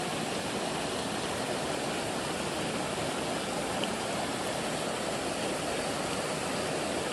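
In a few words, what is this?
stream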